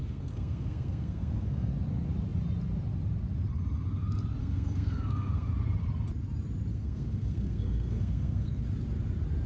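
Busy street traffic: a steady rumble of motorbike and car engines passing close by. A few light clicks and a short rising-and-falling tone come about four seconds in.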